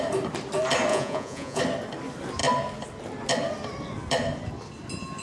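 Sharp knocks at an even beat, a little more than one a second, with clinking in between, the sound of a rhythmic chair dance. The knocks fade somewhat near the end.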